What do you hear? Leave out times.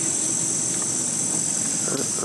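Steady, faint chorus of insects with a few scattered clicks and knocks.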